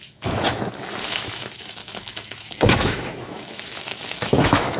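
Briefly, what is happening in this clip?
Hands crushing and crumbling reformed gym chalk.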